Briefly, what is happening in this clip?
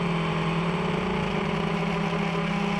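Drone's electric motors and propellers humming steadily, as picked up by its onboard camera, over a rush of wind.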